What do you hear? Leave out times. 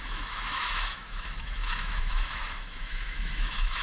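Skis carving turns on packed snow.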